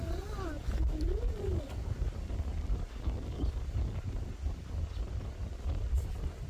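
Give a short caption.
Wind rumbling on the microphone.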